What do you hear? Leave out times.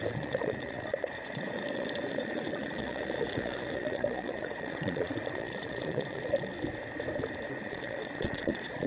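Scuba diver's regulator breathing underwater.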